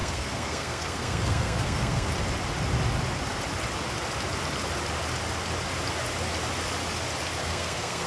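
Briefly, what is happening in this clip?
Heavy rain falling steadily on wet pavement and standing water, an even hiss throughout.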